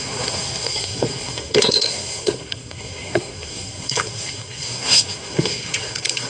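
Light knocks and clicks of fishing gear being handled aboard a kayak, with a short cluster of sharper knocks about two seconds in and single ones scattered through the rest.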